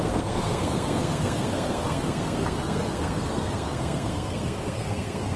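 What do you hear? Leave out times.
Small stream rushing over low stone weirs, a steady even splashing rush of running water.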